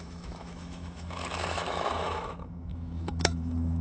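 Paintballs pouring from a 140-round pod into a paintball marker's hopper, a rattling rush lasting about a second, followed by a couple of sharp clicks.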